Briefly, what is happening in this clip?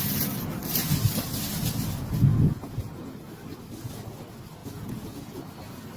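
Outdoor city ambience.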